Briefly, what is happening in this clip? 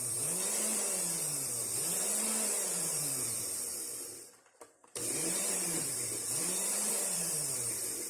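Countertop electric blender running, chopping basil leaves, garlic and olive oil into pesto.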